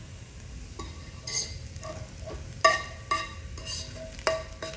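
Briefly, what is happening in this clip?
Minced garlic frying in oil in a wok with a faint sizzle.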